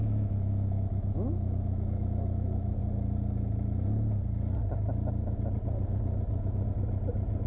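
Benelli TRK 502 X's parallel-twin engine running steadily at low revs, with its pitch rising and falling briefly near the end as the rider feeds in the clutch to pull away uphill on a fully loaded bike.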